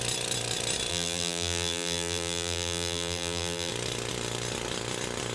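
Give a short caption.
Machinery running steadily: a constant low hum under an even, harsh mechanical noise.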